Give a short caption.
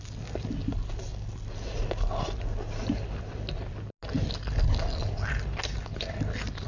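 A person eating mutton biryani by hand: chewing and wet mouth smacks from handfuls of rice, with soft clicks coming at irregular intervals.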